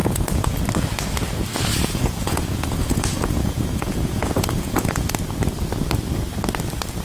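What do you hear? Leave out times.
Small wood fire of split kindling crackling, with irregular sharp pops and snaps.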